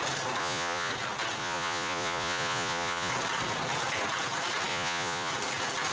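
Motorised sugarcane press running: a steady rattling noise with rapid faint ticks from its rollers and gears.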